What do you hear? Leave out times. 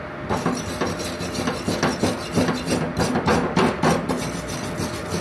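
Steel wire brush scrubbing a welded aluminium plate in runs of quick strokes, with short pauses between runs. A faint steady hum sits underneath.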